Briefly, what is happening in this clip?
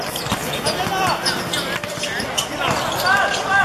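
Football players shouting and calling to each other during play, with the ball being kicked and bouncing on the pitch from time to time.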